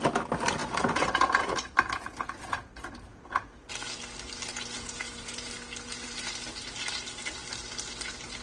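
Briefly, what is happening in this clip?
Home cooking in a frying pan: utensils stirring and knocking against the pan.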